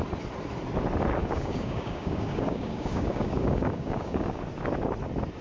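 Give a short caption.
Passenger carriages of a steam-hauled train on the move, heard from an open carriage window: a steady rumble of wheels on the rails, with wind buffeting the microphone.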